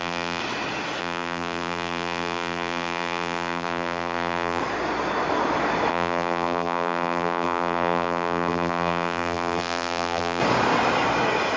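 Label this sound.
steam locomotive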